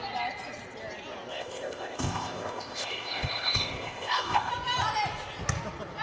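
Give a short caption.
Volleyball being struck during a rally in a gymnasium.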